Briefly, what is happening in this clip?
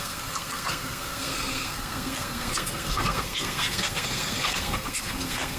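Wire connectors being handled and pushed into the sockets of a 3D printer's replacement main board: irregular small plastic clicks and taps with light rustling of wires.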